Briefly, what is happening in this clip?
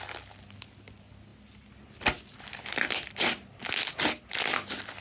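Hands squishing, stretching and pressing a large mound of purple slime with small foam beads mixed in, making a dense, irregular run of sharp crackling pops and squelches.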